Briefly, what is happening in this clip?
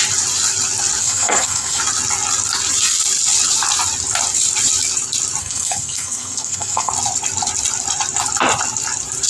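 A wooden spoon stirring a watery tamarind and spice mixture in a clay pot, the liquid sloshing softly.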